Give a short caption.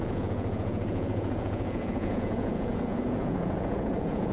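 Kamov Ka-32 helicopter flying overhead: the steady, loud beat of its coaxial contra-rotating rotors over the running of its twin turboshaft engines.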